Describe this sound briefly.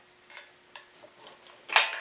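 Steel parts of a bead roller's motor drive being handled as the motor and its mounting bracket come off.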